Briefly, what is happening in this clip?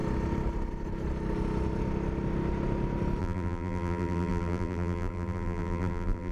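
270 cc go-kart engine running continuously from the driver's seat, its pitch held nearly steady with only slight drift: the kart is being held back by its remotely set speed limiter.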